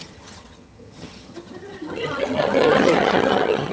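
Studio audience laughing, many voices at once, swelling up about halfway through and dying away near the end. Faint rustling and knocks come before it.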